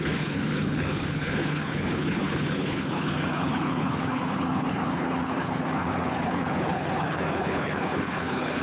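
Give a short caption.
John Deere combine harvester running steadily while cutting wheat: a low, even engine drone under a broad mechanical rush from the header and threshing machinery.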